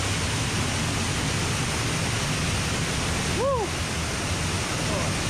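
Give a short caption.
Sgwd yr Eira waterfall in heavy flow, heard at close range from the ledge behind its falling curtain of water: a loud, steady rush.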